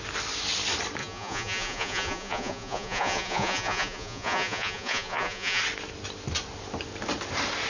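Paper instruction manual being opened and handled on carpet: rustling pages with scattered soft clicks and taps, busiest from about three to five and a half seconds in, over a faint steady hum.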